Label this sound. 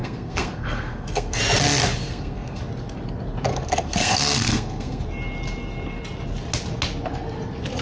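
electric screwdriver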